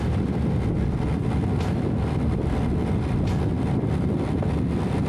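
Steady low rumble of engine and road noise from a vehicle driving along the road, with a few light clicks.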